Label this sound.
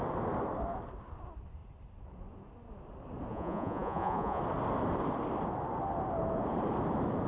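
wind noise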